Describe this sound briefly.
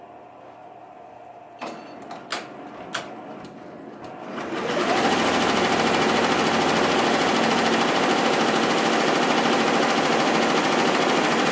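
Tajima multi-head embroidery machine starting up and stitching the tack-down line of an applique. A few sharp clicks come first.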